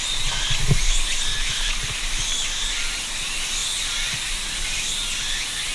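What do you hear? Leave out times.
Outdoor ambience under shrine trees: a steady scatter of short, high chirps from small animals.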